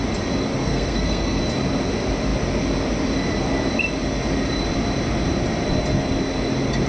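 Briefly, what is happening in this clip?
Rubber profile extrusion and microwave vulcanization production line running: a steady machinery drone with a thin, constant high whine.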